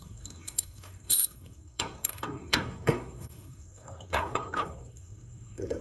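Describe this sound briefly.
Hand tools clinking and knocking on metal as the bolts come out of a 1994 Tohatsu M40C outboard's water pump housing and the housing is worked off the lower unit: a run of sharp clicks with several longer rattling scrapes.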